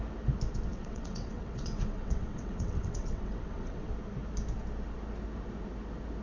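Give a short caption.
Scattered computer mouse and keyboard clicks in small clusters, as a line of code is selected, copied and pasted, over a low steady hum.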